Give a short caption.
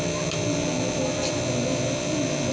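A metal spoon clicking against a ceramic plate now and then while porridge is scooped, half a dozen scattered sharp clicks, over a steady low hum.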